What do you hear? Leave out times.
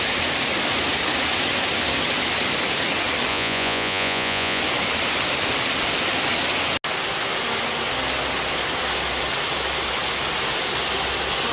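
Mountain stream tumbling in small cascades over mossy boulders: a steady rush of falling water.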